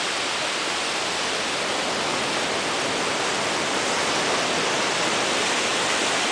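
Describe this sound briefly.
Small ocean waves breaking and washing up the sand at the water's edge.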